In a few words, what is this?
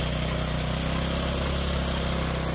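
tiller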